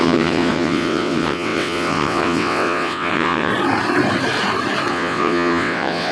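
Small waterfall pouring onto a person bathing under it, right at the microphone: a loud, steady rush and splatter of falling water.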